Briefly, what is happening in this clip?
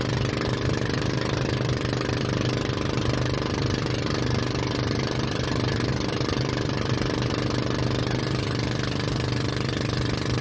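Tow boat's engine running steadily at speed, a constant low hum under the rush of water and wind.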